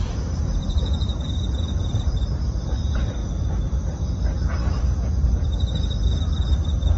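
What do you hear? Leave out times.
Outdoor ambience: insects trilling steadily, high and pulsing, over a low rumble.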